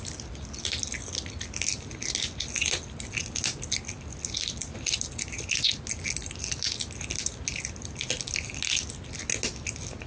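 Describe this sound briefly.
Tabby cat chewing raw goose neck meat.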